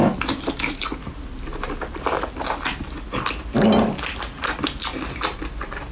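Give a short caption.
Close-up mouth sounds of a person biting and chewing soft braised intestines: many wet clicks and smacks at an irregular pace.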